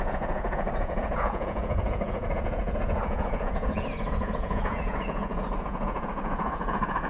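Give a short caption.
Steam locomotive hauling a passenger train.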